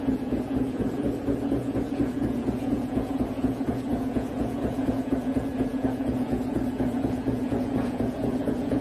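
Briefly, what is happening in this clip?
High-speed flatbed label die-cutting press running, rated at 450 strokes a minute: a fast, even stamping clatter over a steady machine hum.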